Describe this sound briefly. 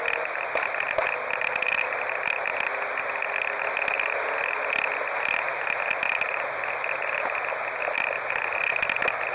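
Wind rushing past an open-top convertible, with many sharp crackles of wind buffeting the microphone.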